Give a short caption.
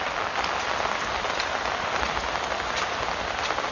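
Heavy rain falling steadily and pattering on an umbrella held overhead.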